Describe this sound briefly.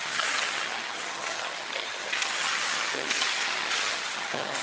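Ice hockey in play: skates scraping the ice and a few sharp clacks of sticks hitting the puck, over a steady hiss of rink noise and faint voices.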